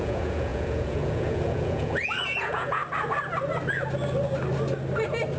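Low, steady engine rumble of street traffic, with people's voices exclaiming and talking from about two seconds in.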